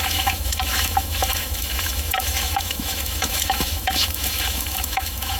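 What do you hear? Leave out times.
Nuts being stirred in a frying pan with a wooden spoon over a campfire, caramelising in honey: light scraping and faint sizzling, with irregular sharp clicks and taps.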